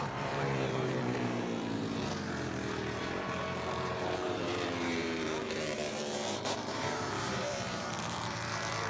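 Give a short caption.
Several racing motorcycle engines running at high revs together, their pitch climbing and dropping again and again as the bikes accelerate, shift gear and pass by.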